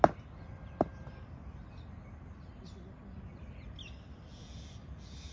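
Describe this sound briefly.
Sharp knocks of a hard cricket ball in practice nets.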